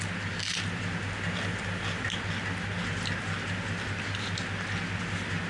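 A crisp crunch as a raw red onion is bitten, about half a second in, then a few fainter crunches of chewing, over a steady low hum.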